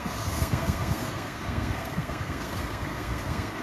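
Low, steady background rumble with no speech.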